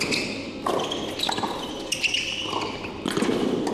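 Tennis rally: several sharp hits of racket on ball and ball bounces on the court, coming irregularly about a second apart.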